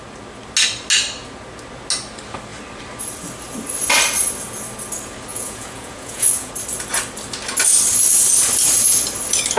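A metal spoon clinking against a ceramic plate, two sharp clinks close together about a second in and another shortly after, then scraping and handling noises, busiest near the end, as the sauce is worked over the meat.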